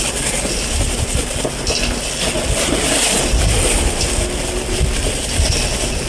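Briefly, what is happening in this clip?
Dried ginger pieces pouring from a plastic bag into a metal grinder hopper.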